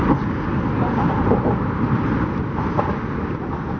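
Steady traffic noise from cars on the Brooklyn Bridge roadway beneath the pedestrian walkway, mixed with the faint chatter of a passing crowd.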